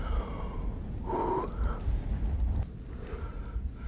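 A man's breathing with one sharp, breathy intake about one and a half seconds in, over a steady low rumble.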